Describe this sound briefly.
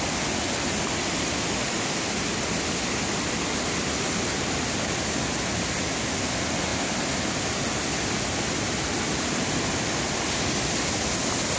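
Floodwater rushing down a rocky cascade: a creek in flood, its white water making a steady, unbroken rush.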